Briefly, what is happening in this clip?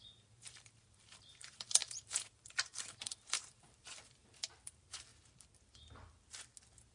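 Slime being kneaded and stretched by hand, a basic slime worked together with soft clay into a butter slime. It makes irregular sticky clicks and small pops.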